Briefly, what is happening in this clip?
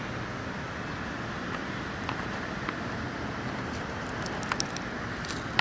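Steady outdoor background rumble and hiss.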